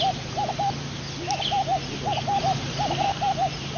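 A bird calling faintly: short, wavering notes at a middle pitch, given in quick groups of two or three about once a second, with a fainter, lower call under some groups and a few faint high chirps.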